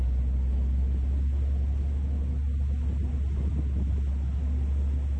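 Steady low rumble and rushing noise aboard a moving boat: wind on the microphone, with the boat's engine and water rushing past the hull.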